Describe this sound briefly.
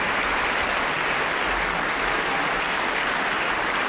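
Audience applauding.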